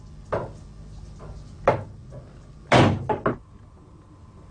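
Sharp metallic clacks of a hand-lever bench shear cutting metal: single strokes about half a second and two seconds in, then a louder group of three about three seconds in.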